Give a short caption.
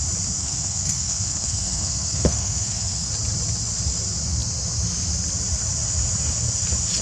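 Steady high-pitched drone of insects, over a low rumble, with a few faint clicks.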